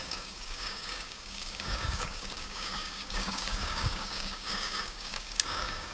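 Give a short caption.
Mountain bike rolling over a rough, rocky dirt trail: the bike rattles.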